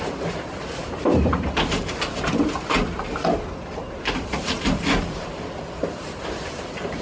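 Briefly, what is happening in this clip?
Irregular knocks and thumps on wood with rustling straw as goats jostle around plastic buckets in a wooden shed.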